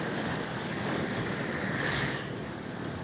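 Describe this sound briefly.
Steady rushing noise of a Suzuki motor scooter on the move: wind on the microphone over the engine and tyres.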